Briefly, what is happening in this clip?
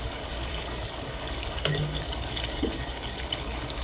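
Pork chops searing in a hot cast iron skillet.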